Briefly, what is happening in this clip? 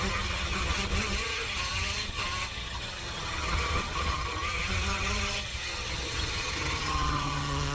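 TM KZ10B 125 cc two-stroke shifter-kart engine heard from the driver's seat at racing speed, its revs repeatedly climbing and dropping as the kart accelerates and slows through the corners, with gear changes.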